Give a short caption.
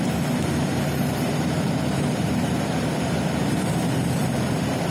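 Steady background noise: an even hiss with a low rumble, level throughout, with no distinct knocks, clicks or tones.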